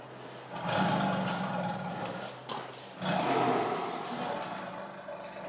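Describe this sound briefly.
Amur (Siberian) tiger roaring.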